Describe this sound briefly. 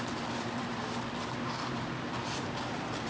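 Banana leaves rustling and crinkling softly as they are folded by hand to wrap cassava suman, over a faint steady hum.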